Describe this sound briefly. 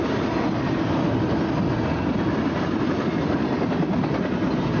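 Double-stack intermodal freight train rolling past, its loaded container well cars making a steady noise of steel wheels running on the rails.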